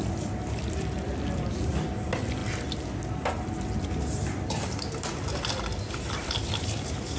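Chopped onion and diced fat tipped from a metal container into a large steel bowl of filling: soft squishing and sliding of the pieces over a steady low background noise, with scattered light clinks and one sharp click about two and a half seconds in.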